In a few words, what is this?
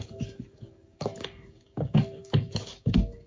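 cat toy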